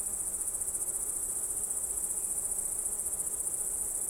Rázcestie pod Bystrou, Unnamed Road, Pribylina, Slovakia - West Tatras, Slovakia: Evening on a Mountain Meadow
Sunny autumn evening on a mountain meadow in West Tatras. Sound of crickets, few bees from nearby small beehive, few birds, wind in coniferous forest, distant creek.